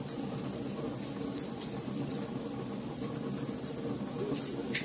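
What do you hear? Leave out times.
Wood fire burning: a steady low rushing of the flames with frequent sharp crackles and pops from the burning logs.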